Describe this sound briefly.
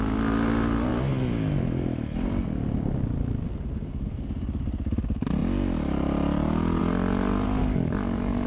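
Yamaha YZ450F motocross bike's four-stroke single-cylinder engine, revving up and rolling off again and again as it is ridden hard along the track, heard from the rider's helmet with wind rushing over the microphone.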